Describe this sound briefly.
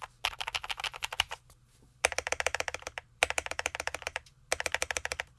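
Typing on a Tecware Veil 87 tenkeyless mechanical keyboard with Cherry MX Hyperglide Black linear switches.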